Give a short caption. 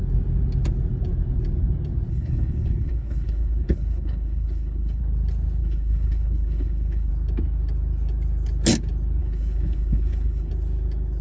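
Cabin sound of a Volkswagen Polo GTI.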